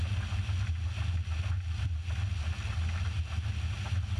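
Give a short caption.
Motorboat running under way: a steady, loud low rumble of engine and passing air with no change in speed.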